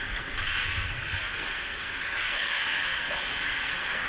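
Indoor ice rink ambience during a hockey game: a steady hiss of skates on the ice and the arena's air, swelling briefly near three seconds, with a few dull low thumps in the first second and a half.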